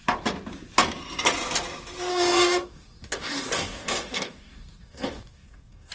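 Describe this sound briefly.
Metal meter-main enclosure being handled and held up against a wooden pole: irregular scraping and rubbing.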